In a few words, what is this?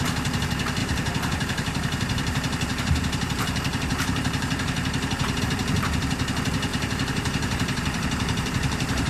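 truck engine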